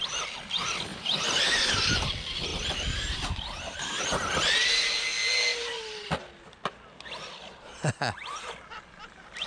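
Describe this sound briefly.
Arrma Big Rock V3 3S RC monster truck's brushless electric motor whining, its pitch rising and falling as the truck speeds up and slows.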